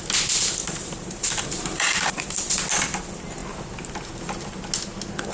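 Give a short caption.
Insulated copper earth wires rustling and clicking against each other and the plastic junction box as they are gathered into a bundle by hand, in light scattered clicks. Late on, a short zip fits a nylon cable tie being pulled tight around the bundle.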